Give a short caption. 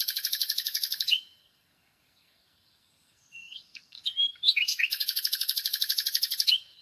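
A songbird singing.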